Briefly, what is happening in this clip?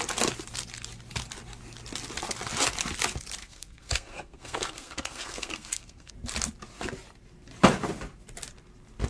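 Foil wrappers of 2018 Donruss Football trading-card packs crinkling and tearing as the packs are opened by hand, in an irregular run of crackles.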